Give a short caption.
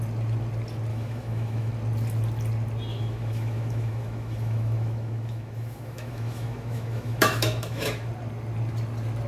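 A metal spoon knocks and scrapes now and then against an aluminium cooking pot.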